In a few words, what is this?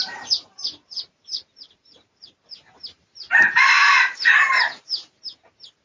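rooster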